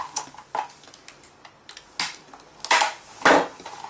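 Thin plastic shampoo bottle clicking and crackling as it is cut with a snap-off utility knife and handled on a wooden board: irregular sharp clicks, the loudest between about two and three and a half seconds in.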